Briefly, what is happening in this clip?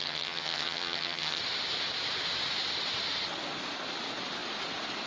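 Fast floodwater rushing and churning across a road, a loud steady rush.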